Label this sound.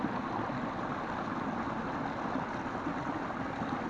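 stream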